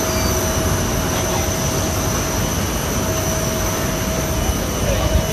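Steady machinery noise on an airport apron: a constant whine over a low rumble, with no change in pitch or level.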